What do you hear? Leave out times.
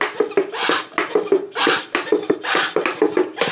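Rough rubbing noise.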